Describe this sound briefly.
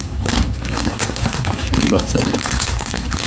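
Dense crackling and crinkling as a wrapped ice cream sandwich is held and eaten close to the microphone.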